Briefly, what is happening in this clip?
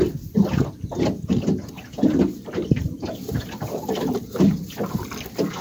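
Water lapping and slapping against the hull of a small flat-bottomed fishing boat in an uneven, choppy run of low splashes, with wind buffeting the microphone.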